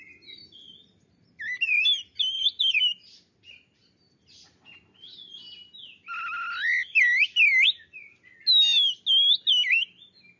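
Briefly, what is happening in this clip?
Oriental magpie-robin (kacer) singing loudly in about eight bursts of fast, varied whistled and warbling phrases.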